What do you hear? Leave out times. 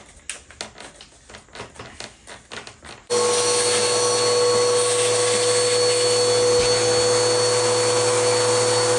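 A few scattered clicks and knocks of handling.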